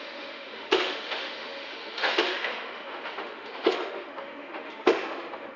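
Large excavator breaking up demolition rubble: four loud crashes of concrete and debris, roughly a second and a half apart, the second one a double hit, each ringing briefly.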